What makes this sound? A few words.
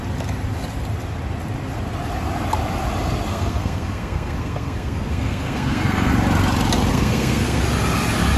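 traffic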